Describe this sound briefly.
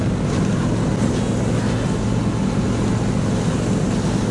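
Small single-cylinder engine of a motorized tow sled (motor dog) running steadily under load as it travels over snow, a constant low drone with rushing noise over it.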